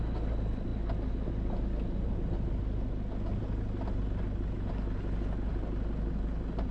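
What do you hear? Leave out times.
A 4x4's engine running as the vehicle drives slowly along a rough dirt track, heard from a camera on its bonnet.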